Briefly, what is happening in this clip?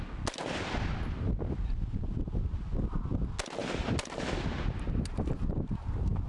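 AR-15 rifle firing single shots.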